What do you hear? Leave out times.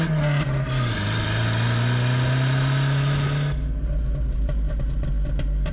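Audi 80 B4's 2.0-litre, 90 hp four-cylinder engine heard at the tailpipe of what is said to be a factory Audi sport exhaust, accelerating through the gears with a burbling note.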